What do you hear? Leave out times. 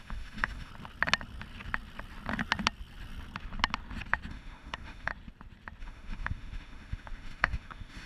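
Mountain bike being ridden over a bumpy dirt forest trail. Irregular sharp rattles and clicks come from the bike jolting over the ground, over a steady low noise.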